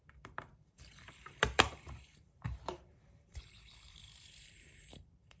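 Metal clicks and knocks from handling a stainless steel Fidget HQ Quasar spinner, loudest just under one and a half seconds in. A steady whir from the spinner's hybrid bearing spinning runs under them and cuts off suddenly about a second before the end.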